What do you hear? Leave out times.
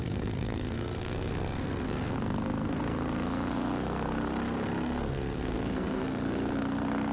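Harley-Davidson V-twin motorcycle engine under way, its pitch rising and dropping back several times as the rider accelerates and shifts up through the gears.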